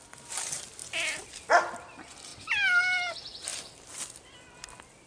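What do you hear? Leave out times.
Cats calling again and again.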